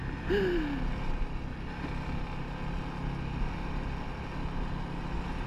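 Honda CRF300L's single-cylinder engine running steadily as the bike cruises along a gravel dirt road, with wind rush and tyre noise.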